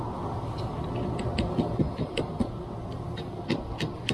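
Scattered light clicks and taps from handling a wooden beehive frame and tools, over a steady low hum.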